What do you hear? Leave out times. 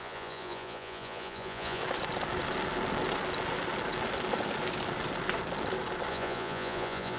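Bicycle rolling fast along a concrete trail: steady tyre noise and frame rattle.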